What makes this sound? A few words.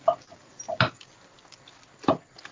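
stirring spoon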